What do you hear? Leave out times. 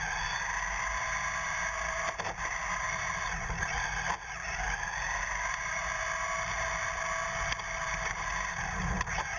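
Remote-control car driving fast on asphalt, heard from a camera on its body. Its motor note rises and falls in pitch as it speeds up and slows, over a steady rumble of the tyres on the road.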